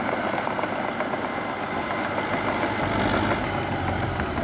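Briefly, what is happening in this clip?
Caterpillar D3K2 crawler dozer's four-cylinder diesel engine running steadily as the dozer pushes dirt.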